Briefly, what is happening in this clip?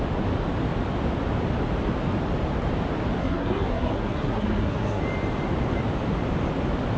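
Steady rushing of a jungle river and waterfall, a constant noise with no rhythm.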